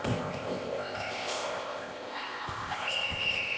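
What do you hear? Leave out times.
Basketball bouncing and running footfalls on a hardwood gym floor, a steady run of short thuds, with a few brief high squeaks and indistinct voices of players and spectators echoing in the hall.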